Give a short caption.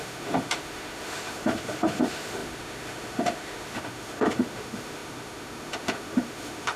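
Irregular light knocks and clicks of a person moving about, sitting down and picking up an instrument.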